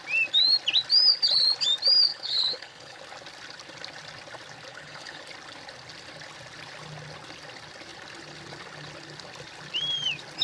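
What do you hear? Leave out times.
Steady trickling, babbling water.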